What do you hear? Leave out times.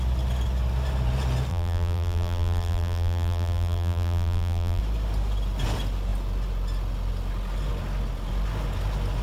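The 1990s Mitsubishi diesel engine of an old medium bus running under way, heard from inside the cab: a loud, steady low drone whose pitch shifts a few times, with a couple of short knocks.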